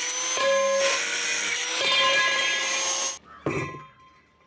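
Electric angle grinder with a cutting disc cutting through iron pipe: a steady high whine over harsh grinding noise that stops about three and a half seconds in. A short knock follows.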